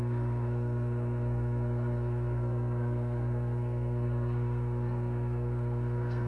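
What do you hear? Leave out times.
Microwave oven running: a steady electrical hum with higher overtones, and a few faint clicks and knocks.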